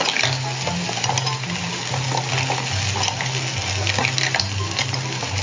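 Green mussels in their shells sliding off a metal spoon into a hot pan of shrimp, sizzling, with shells clicking and clattering against one another and the pan.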